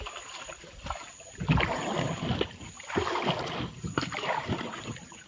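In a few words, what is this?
water splash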